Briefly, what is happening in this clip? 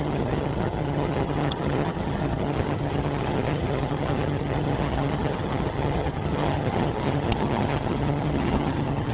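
Kawasaki Ninja's small parallel-twin engine heard from the rider's seat under heavy wind rush, revving up and shifting up through the gears.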